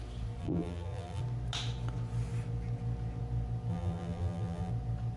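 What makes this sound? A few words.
electric motor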